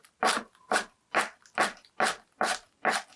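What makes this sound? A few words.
knife chopping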